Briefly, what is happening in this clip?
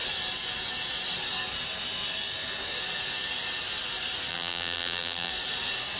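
Vertical band-knife foam cutting machine running and slicing a block of foam, a steady high-pitched hiss that stays unchanged throughout.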